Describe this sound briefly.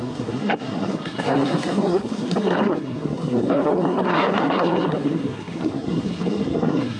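Strong gusting wind buffeting the microphone, surging and easing, over water sloshing around a kayak out on open, choppy water.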